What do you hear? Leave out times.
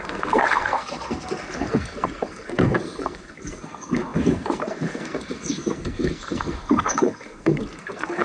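Kayak paddle strokes in calm water: the blades dipping, pulling and dripping.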